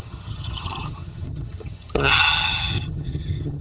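Wind buffeting the microphone outdoors, a loud ragged low rumble, with a short hiss about two seconds in.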